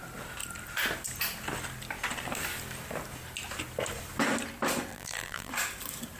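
Close-up mouth sounds of a person chewing: irregular wet clicks and crunches, with a sharper crunch about four seconds in.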